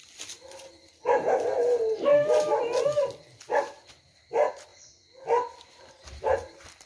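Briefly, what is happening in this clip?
A dog barking.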